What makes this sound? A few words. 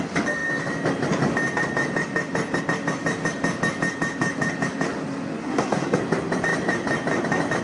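hydraulic breaker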